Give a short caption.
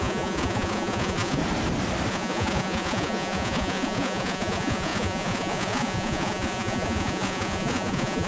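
River water spilling over a lock and dam, a loud, steady rushing noise that does not let up.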